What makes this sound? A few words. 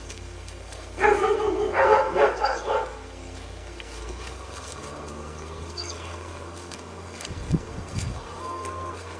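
puppy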